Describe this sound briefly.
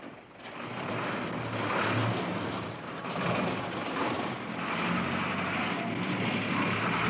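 A few sharp knocks.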